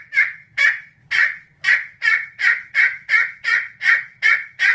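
Very small handmade turkey pot call played with a pecan striker with a cocobolo top: a run of about thirteen sharp, really high-pitched yelps, a little under three a second, each falling in pitch. The maker doesn't think it sounds anything like a turkey.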